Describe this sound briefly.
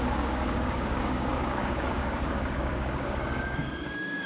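Boat engines running steadily.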